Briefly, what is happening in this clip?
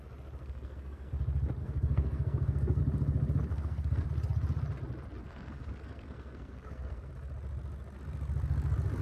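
Motorcycle engine running on the move, getting louder and quieter several times as the throttle is opened and eased off.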